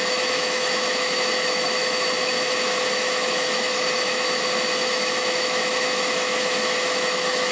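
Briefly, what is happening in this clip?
Bagless upright vacuum cleaner running steadily at full suction: a loud, even rush of air with a steady high whine from the motor over it.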